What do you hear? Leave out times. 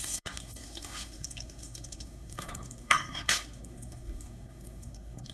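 Hot oil sizzling and spattering in a stainless steel pan as dried red chillies fry.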